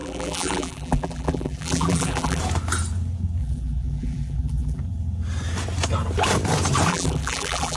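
A walleye being hand-lined up through a hole in the ice. Rustling and small clicks of line and clothing handling, quieter in the middle, with busier handling noise near the end as the fish comes up onto the ice. A steady low hum runs underneath.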